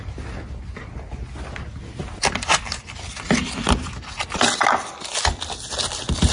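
A small cardboard product box being opened by hand: scrapes, clicks and paper rustling start about two seconds in, with the loudest scrape about four and a half seconds in and more handling near the end.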